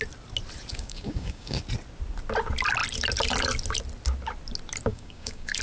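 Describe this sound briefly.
Hands scooping and swishing water in a plastic basin, with water splashing and dripping back in from cupped hands.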